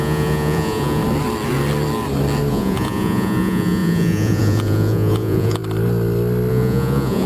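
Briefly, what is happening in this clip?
Mini-bike engine heard from on board while riding, its pitch rising and falling as the throttle is opened and closed, dipping several times as the rider slows for turns.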